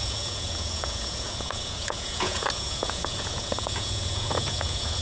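A thin stream of tap water trickles into a bathroom sink while a blue-and-gold macaw bathes under it. Over a steady faint hiss come a handful of sharp clicks and splashes, the two loudest about one and a half seconds in.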